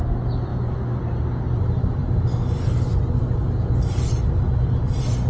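Cleaver blade scoring a raw steak on a cutting board: four short scraping strokes about a second apart in the second half, over a steady low hum.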